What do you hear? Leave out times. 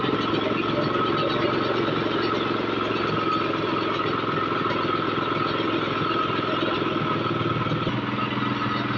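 Small petrol engine driving a grain grinding mill, running steadily while beans for akara are fed into the hopper and ground. A steady whine rides over the engine noise through most of it.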